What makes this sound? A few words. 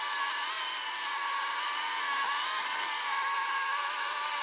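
chainsaw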